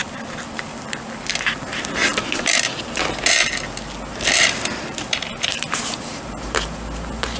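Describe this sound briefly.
Craft knife blade scraping and clicking through thick board on a cutting mat, with the rustle and taps of the board being handled and pressed.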